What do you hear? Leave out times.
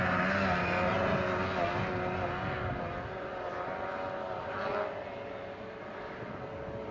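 Racing outboard motor running at high speed on a small racing boat, a high-pitched, slightly wavering engine note that fades steadily as the boat speeds away.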